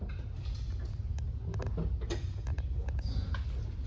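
Low steady background hum with a few faint, scattered clicks and ticks.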